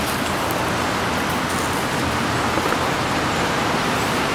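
Steady hiss of falling wet snow, with faint scattered ticks of drops landing.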